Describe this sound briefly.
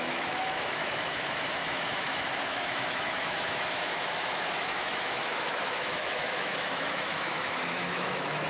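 Vintage tractor engines running steadily, with the engine note rising briefly a couple of times.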